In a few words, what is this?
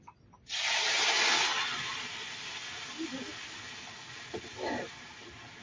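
frying food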